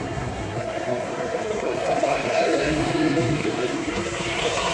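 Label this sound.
car engine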